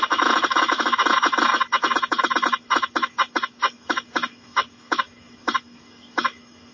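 Spinning-wheel picker app's tick sound through a phone speaker: rapid clicking that slows as the wheel loses speed, spreading out into single ticks nearly a second apart as it comes to rest.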